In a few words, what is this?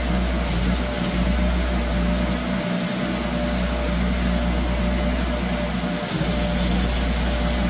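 welding arc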